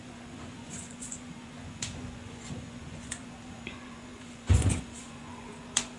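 Knife cutting and trimming a fresh aloe vera leaf on a plastic-covered table: scattered small clicks and taps, a louder dull thump a little under five seconds in and a sharp click at about six seconds. A steady low hum runs underneath.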